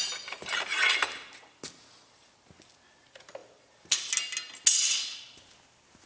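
Bent 6061 aluminium tube being pulled out of a manual tube bender's die: metal scraping and clinking with a brief ringing, once at the start and again about three and a half seconds in.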